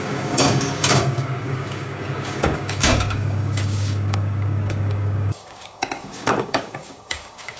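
Oven door and kitchen handling: a few sharp knocks and clacks, the loudest about three seconds in, over a steady low hum that cuts off suddenly about five and a half seconds in, then a few lighter clicks.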